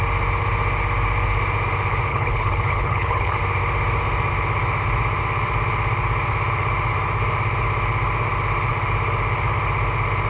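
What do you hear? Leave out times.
Rockwell Commander 114's six-cylinder Lycoming engine and propeller droning steadily, heard inside the cabin on final approach.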